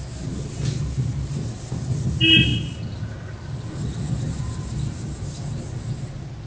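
Cloth duster wiping marker off a whiteboard: faint, steady rubbing, with a brief high squeak about two seconds in.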